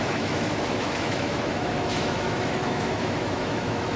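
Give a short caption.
Belt conveyor on a packing line running with steady machine noise, with a few faint clicks.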